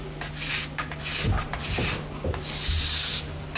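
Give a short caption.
A hand scraper drawn along a ski base in a series of scraping strokes, shaving off white material.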